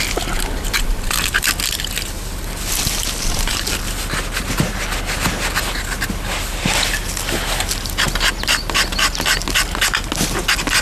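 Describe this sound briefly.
Knife blade shaving a dry wooden stick into kindling.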